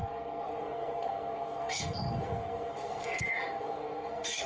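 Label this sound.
macaw chick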